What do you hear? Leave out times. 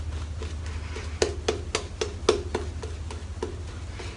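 Two-band badger shaving brush swirling lather over stubble, a soft wet scratching.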